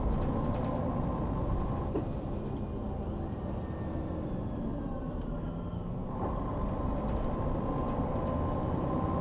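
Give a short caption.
MAN NL 263 low-floor city bus under way, heard from inside the passenger cabin: its six-cylinder diesel engine and drivetrain running with road noise, swelling and easing several times as the bus pulls and coasts. Faint high whines glide up and back down now and then.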